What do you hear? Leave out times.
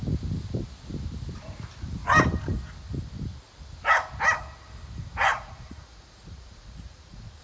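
A dog barking in a string of short, sharp barks, singly and in quick pairs and threes.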